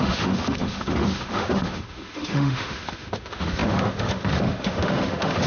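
Junk in a rubbish pile clattering as hands dig through it to pull out fire extinguishers: an irregular run of knocks and clunks of wood and metal shifting against each other.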